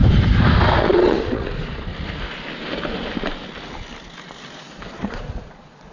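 Mountain bike rolling fast over a dirt trail with a low wind rumble on the microphone and rattling clicks, then a short burst of noise as it slows to a stop about a second in. After that it is much quieter, with a few faint ticks.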